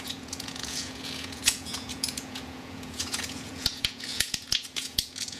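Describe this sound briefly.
Child-resistant plastic blister pack of a coin-cell battery crackling and crinkling in irregular sharp clicks as it is worked open by hand, over a low steady hum.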